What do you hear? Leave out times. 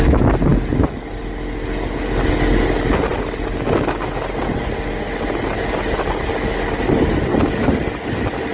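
Scania G490 truck's diesel engine running steadily with a hum from the Fassi F990 loader crane's hydraulics as the boom and jib are worked.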